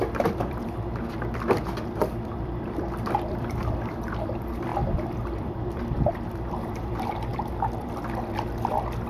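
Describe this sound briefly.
A dog pawing and splashing water in a shallow plastic kiddie pool: irregular splashes and sloshing, over a steady low hum.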